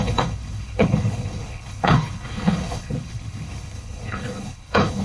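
A few short, sharp clicks and knocks, about five spread over a few seconds, as the lightweight aluminum rear upper camber arm with its freshly seated bushing is handled on the workbench.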